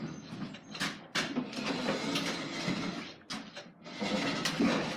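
Hand pallet truck being yanked back and forth, its forks stuck under a loaded pallet: rattling metal with sharp clanks and knocks, the loudest near the end.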